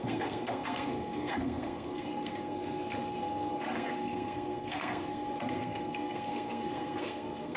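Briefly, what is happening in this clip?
Scattered metal clicks and clinks as a steel lock body is handled and set against a steel door edge, over a steady hum.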